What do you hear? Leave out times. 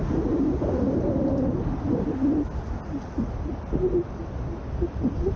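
Wind buffeting the microphone of a moving bicycle's camera.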